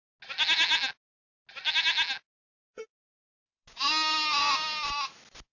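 Goat and sheep bleating: two short, quavering bleats close together, then a single longer bleat about four seconds in.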